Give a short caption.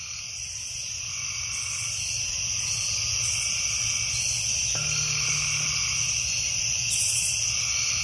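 Nature ambience of an insect and frog chorus.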